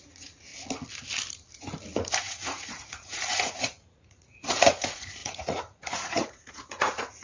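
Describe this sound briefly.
Crumpled paper packing crinkling and rustling in irregular bursts as it is handled and pulled out of a cardboard box.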